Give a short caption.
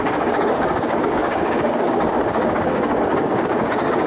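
Carriage of the Isle of Man Railway's 3 ft narrow-gauge steam train running along the line, heard from on board: a steady rumble and rattle of wheels on rails.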